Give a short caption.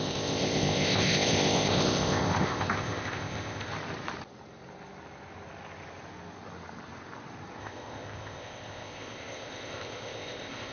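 A motor vehicle going by.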